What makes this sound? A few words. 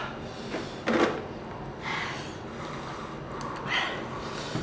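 breathing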